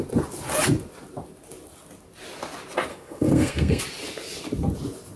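Pages of a large paper picture book being turned and handled: paper rustling and flapping in short scrapes, loudest just before three and a half seconds in.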